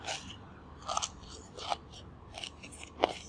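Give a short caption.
Close-up mouth sounds of chewing crisp broiled bok choy.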